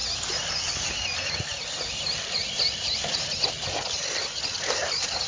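Small electric RC car driving over grass and dry leaves, with a steady high, wavering whine and a few faint knocks as it bumps along.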